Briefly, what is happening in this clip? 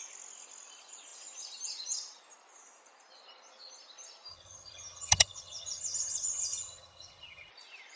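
Birds chirping and trilling in rapid high phrases.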